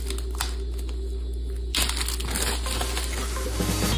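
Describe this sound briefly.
Clear plastic shrink-wrap crinkling and crackling as it is peeled off an Apple Magic Keyboard box.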